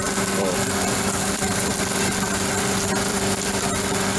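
Oil sizzling steadily on a hot iron griddle as seafood fries, with a steady low hum underneath and a few faint ticks.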